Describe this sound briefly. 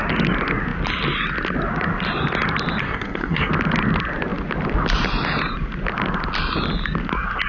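Ride noise from a bicycle on a wet paved path: wind rumbling on the microphone and a rising and falling hiss of tyres on wet pavement, with many small ticks and knocks throughout.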